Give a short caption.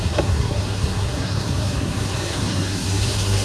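Steady low mechanical hum, like an idling engine, with a few sharp footsteps on steel chequer-plate stairs.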